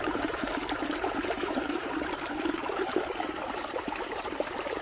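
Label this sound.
stream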